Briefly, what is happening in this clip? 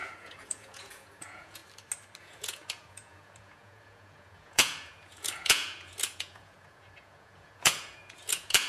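A dozen or so sharp clicks and snaps at irregular intervals, some in quick clusters, made while desoldering a MOSFET from a switch-mode power supply circuit board.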